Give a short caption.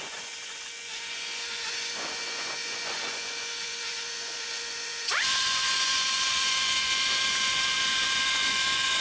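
Wood-Mizer LT70 portable band sawmill running with a steady hum.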